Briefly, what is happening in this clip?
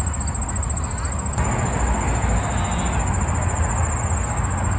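Outdoor ambience.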